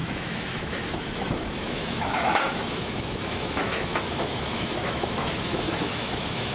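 Steam train rolling along the track, a steady rumble with wheels clicking over the rail joints and a brief high squeal about a second in.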